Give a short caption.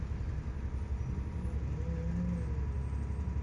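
Diesel engine of a single-deck service bus heard from inside the cabin, running with a steady low drone.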